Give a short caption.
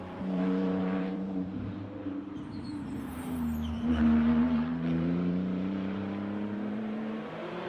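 Porsche 911 Turbo's flat-six engine accelerating hard and passing.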